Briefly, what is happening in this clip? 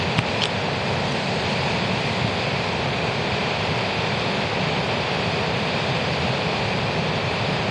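Steady rushing of a flood-swollen river.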